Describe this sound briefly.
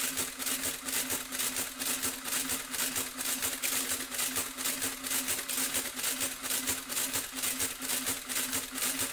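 Olivetti Divisumma 14 electromechanical printing calculator running continuously.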